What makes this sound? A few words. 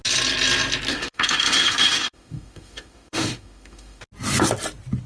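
nuts, knife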